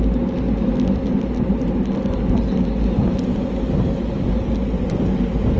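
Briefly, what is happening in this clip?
Wind buffeting the microphone of a handlebar-mounted camera on a bicycle at racing speed, heard as a steady low rumble mixed with tyre and road noise.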